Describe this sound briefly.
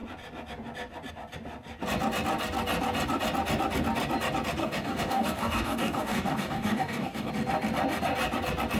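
Hand rasp scraping over the wooden frame of a bench, shaping the joint where a leg meets a rail: continuous rasping strokes on wood.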